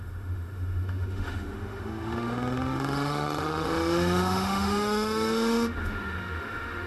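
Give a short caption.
BMW E36 M3's straight-six engine heard at its twin exhaust tips.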